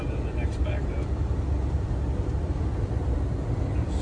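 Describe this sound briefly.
Steady low road and engine rumble inside a vehicle's cab cruising at highway speed, with scattered faint short sounds above it.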